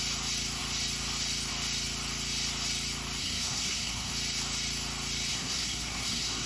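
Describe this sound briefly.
Gravity-feed airbrush spraying ink in a steady hiss that swells and fades in a quick, regular rhythm, with a steady low hum underneath.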